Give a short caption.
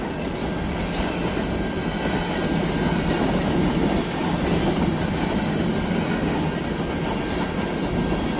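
Mixed freight cars of a CN freight train (flatcars, boxcars, tank cars, autoracks) rolling steadily past a level crossing: continuous wheel-on-rail noise with rattling cars.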